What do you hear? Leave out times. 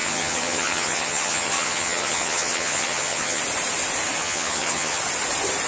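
Heavy rain falling steadily, an even, unbroken hiss.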